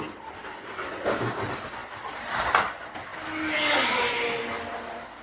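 BRM 1/24 scale NSU TT slot car lapping the track: a steady run of motor and tyre noise with a couple of sharp knocks, and a whine that shifts in pitch around the middle.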